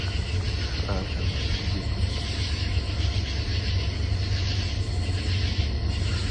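Low, steady rumble of an approaching Norfolk Southern freight train's diesel locomotives.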